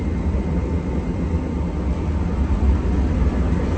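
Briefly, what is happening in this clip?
Hankai Tramway streetcar running along its line, heard from inside the car: a steady low rumble with faint steady tones above it.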